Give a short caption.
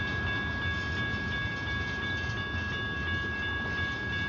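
Freight train rolling past: low rumble and wheel clatter of covered hopper cars and an autorack on the rails, over the steady ringing tone of the grade-crossing signal bell.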